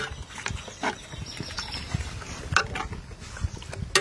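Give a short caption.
Metal ladle stirring chunks of braised pork in thick sauce in a metal pot: irregular knocks and scrapes of the ladle against the pot, with wet squelching of the meat.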